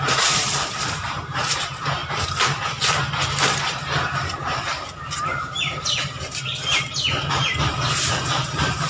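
Dry-leaf and twig fire crackling under a cooking pot, with irregular sharp snaps and the rustle of sticks being pushed into the flames. A few short high chirps falling in pitch come through in the second half.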